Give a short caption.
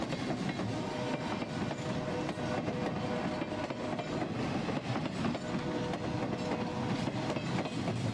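Freight train passing.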